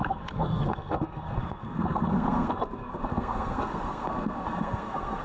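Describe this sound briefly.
Stream water heard through a camera held underwater: a muffled, churning water noise with frequent clicks and knocks.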